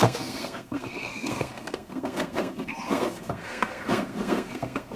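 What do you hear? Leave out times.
Plastic lithium battery case being handled and opened by hand: faint scrapes, rustles and light clicks as the top is lifted off the case.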